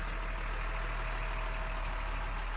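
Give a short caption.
Diesel engine of a 1998 Stewart & Stevenson M1079 military truck running as the truck pulls up.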